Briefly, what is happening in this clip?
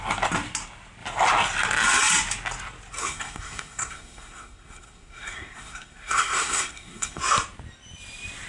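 Hands handling and peeling back the stiff, papery bracts of a banana flower: short bursts of crackling, rustling scrapes with pauses between them.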